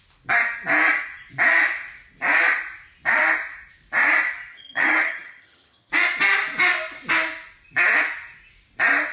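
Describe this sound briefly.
Acrylic duck call blown in runs of short, quick quacks, several notes to a run, with brief pauses between the runs.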